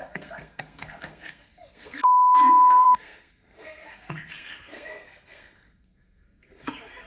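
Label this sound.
censor bleep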